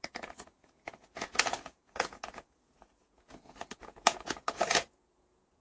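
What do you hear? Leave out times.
Plastic housing of a drip coffee maker clicking and rattling as it is unclipped and lifted off its base.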